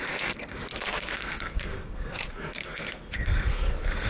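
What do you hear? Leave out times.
Clinking and rattling of an iron handrail chain, with scrapes, as a climber hauls himself up a steep cliff path hand over hand.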